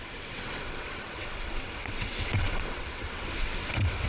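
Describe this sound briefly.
Whitewater rapids rushing and churning around a kayak, heard close up, with sharp splashes and knocks as waves and paddle strokes hit the boat.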